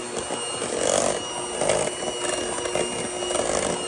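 KitchenAid electric hand mixer running on low speed, a steady motor whine, its beaters working through thick cream cheese and whipped cream in a stainless steel bowl. The sound swells a little about one and two seconds in.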